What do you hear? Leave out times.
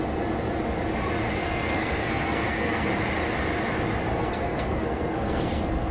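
Cab of a Class 66 diesel freight locomotive on the move: steady drone of its EMD two-stroke V12 engine with wheel-on-rail rumble.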